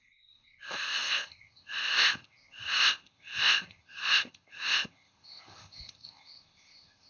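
Six short hissing whooshes, coming quicker toward the end, as sanding dust is cleared off a carved piece of sonokeling (Indian rosewood) root held close to the microphone. Crickets chirp steadily in the background.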